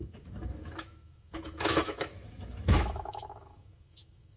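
A metal garlic press being worked and scraped clean with a fork: scattered clicks and scraping, a busier clatter about two seconds in, and a sharp metallic knock just before three seconds that rings briefly.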